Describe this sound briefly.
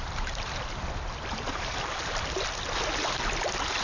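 Ultrasonic dental scaler working along the teeth at the gumline with its water spray, while a suction tube draws off water and saliva. The result is a steady watery hiss that swells several times.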